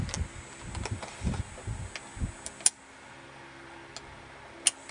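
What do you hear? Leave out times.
Aiwa AD-F770 cassette deck's motor and flywheels running on freshly fitted drive belts: a faint steady hum.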